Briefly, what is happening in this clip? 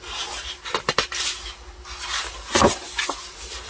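Pages of a large hardcover photobook being turned one after another by hand: faint paper rustling and swishing, with a few sharper taps.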